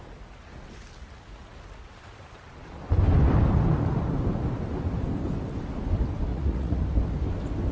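Thunderstorm: a low rush of wind and rain, then a sudden loud crack of thunder about two and a half seconds in that keeps rumbling under the rain.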